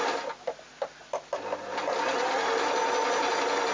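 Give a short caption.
Singer electric sewing machine stitching: it runs briefly, stops with a few sharp clicks.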